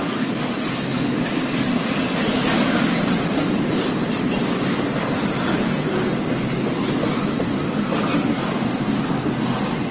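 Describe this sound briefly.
Double-stack intermodal freight train's well cars rolling past close by: a steady rumble of steel wheels on rail.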